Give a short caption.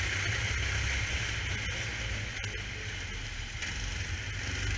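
Racing kart engine running hard through a lap, picked up by an onboard GoPro: a steady low drone under a constant hiss, easing off briefly a few times for corners.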